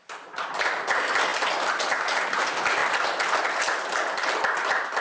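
Audience applauding, many hands clapping at once. It starts a moment in and holds steady, then begins to die away at the very end.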